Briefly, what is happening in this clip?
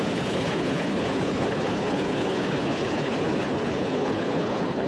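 Freight train cars, mostly tank cars and a covered hopper, rolling past with a steady rumble and clatter of wheels on rail.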